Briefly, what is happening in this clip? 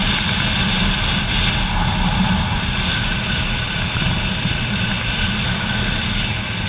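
Motorcycle cruising at steady speed, heard from a camera mounted on the bike: engine drone mixed with wind rush.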